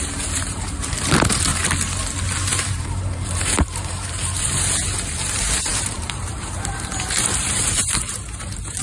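Leaves and twigs rustling and brushing against the phone as it is pushed in among the branches, with sharp clicks about one and a half and three and a half seconds in, the second the loudest, and a few more near the end.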